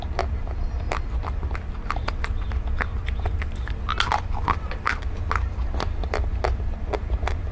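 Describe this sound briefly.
Close-up eating sounds of a person biting and chewing strawberries: an irregular string of sharp, crisp crunches and clicks.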